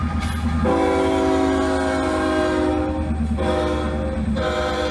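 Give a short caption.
Sound-equipped HO scale model diesel locomotive blowing its multi-note horn in long blasts.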